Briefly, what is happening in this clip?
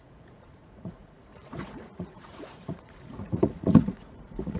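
Hooked flathead catfish thrashing at the surface beside a fishing kayak.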